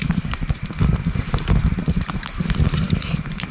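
Wood campfire crackling, with many irregular sharp pops and snaps over a low rumble.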